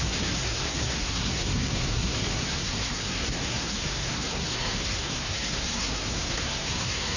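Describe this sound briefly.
Steady rain falling, with rolling thunder.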